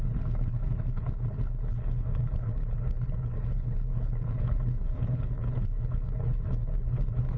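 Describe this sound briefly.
Steady loud rumble of mountain bike tyres rolling over a gravel trail, mixed with wind noise on a bike-mounted action camera.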